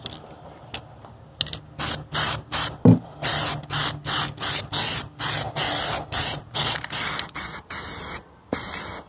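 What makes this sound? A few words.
spray can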